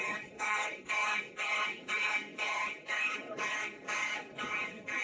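Simplex 4903-9219 fire alarm horns sounding in rapid, evenly spaced blasts, about two a second. This is the building's evacuation signal.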